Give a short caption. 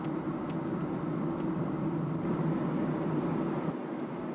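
Steady cabin noise of a McDonnell Douglas MD-11 airliner in cruise: a constant rush of airflow and engine noise.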